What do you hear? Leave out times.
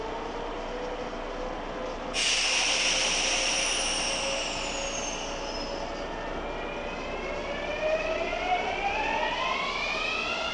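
Kintetsu electric commuter train at the platform.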